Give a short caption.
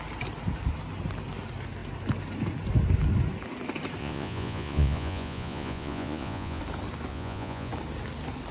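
Steady rain falling and pattering on surfaces.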